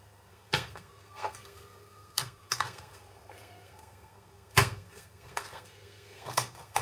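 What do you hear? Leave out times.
Irregular sharp knocks and clicks of a small Boker PSK knife and raw chicken pieces against a plastic cutting board as the chicken is jointed.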